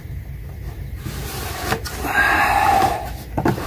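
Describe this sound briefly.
Plastic gas can and its safety spout being handled: a few light clicks and knocks.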